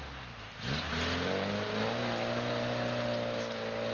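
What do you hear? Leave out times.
Toyota pickup trail truck's engine revving hard at high rpm as the truck churns through deep mud.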